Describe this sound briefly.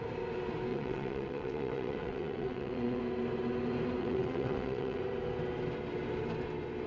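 Skid steer engine and hydraulics running a power rake attachment as it works the dirt, heard from inside the cab: a steady mechanical drone whose pitch dips and rises a little now and then.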